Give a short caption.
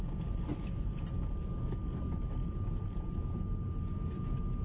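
Jet airliner cabin noise heard from a window seat over the wing while taxiing after landing: a loud, steady low rumble from the engines and the rolling aircraft, with a thin steady whine over it.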